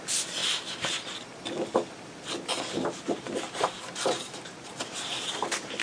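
Sheets of 12-by-12 double-sided scrapbook paper rustling and sliding against each other as they are turned over by hand, in a string of short, soft strokes.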